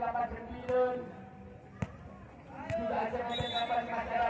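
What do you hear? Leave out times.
A man talking over the game.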